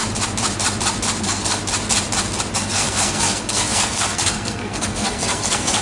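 Wire whisk scraping round inside a stainless steel chinois in rapid, even strokes, forcing pancake batter through the fine mesh to strain out lumps.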